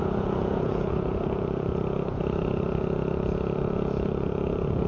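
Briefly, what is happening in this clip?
Motorcycle engine running at a steady cruising speed, heard from on board the bike, with wind and road rush.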